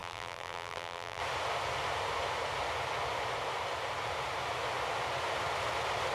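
A steady rushing noise, with no distinct tones, slowly swelling in level: the ambient noise texture that opens the recorded soundtrack for a contemporary dance piece.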